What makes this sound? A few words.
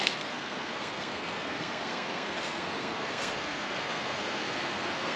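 stream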